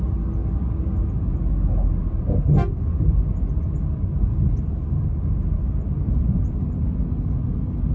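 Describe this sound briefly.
Semi-truck running at highway speed, heard from the cab as a steady engine and tyre rumble.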